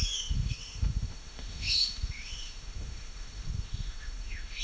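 Birds calling in short chirps, a cluster near the start and another about two seconds in, over an uneven low rumble.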